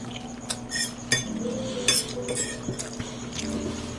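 Close-miked eating: chewing and biting into corn on the cob, with a few short sharp clicks scattered through.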